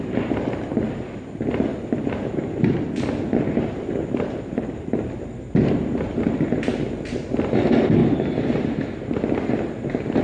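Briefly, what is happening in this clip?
Fireworks and firecrackers going off without pause: dense crackling with many sharp bangs.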